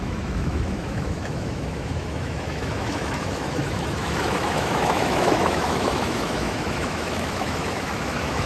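Ocean surf washing up over sand and swirling around rocks at the water's edge. It is a steady rush of water that swells into a louder surge of churning foam about halfway through, then eases.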